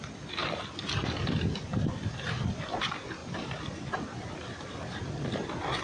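Footsteps on dry ground among pineapple plants, with the crunch and rustle of dry leaves and straw: a series of light, irregular crunches and clicks that thin out in the later part.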